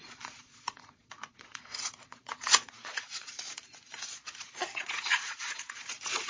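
A small cardboard box being handled and slid open: scraping and tapping of card with a sharp click about two and a half seconds in, then denser rustling of the plastic parts bag inside near the end.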